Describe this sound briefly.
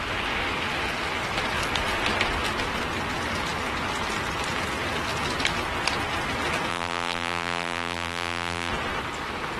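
Steady, faint rainfall hiss that swells and eases slowly, with the occasional sharper tick of a single drop.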